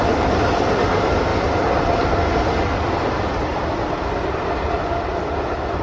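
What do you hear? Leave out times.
Wind on the microphone over moving water.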